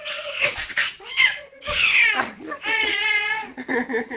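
A baby laughing in high-pitched bursts and squeals, with a long held squealing laugh about three seconds in.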